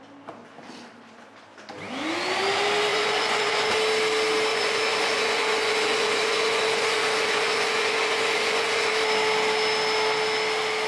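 Vacuum cleaner switched on about one and a half seconds in, its motor whine rising as it spins up and then running steadily. A brush-nozzle attachment is being worked over a fabric table runner. A few faint handling taps come before the motor starts.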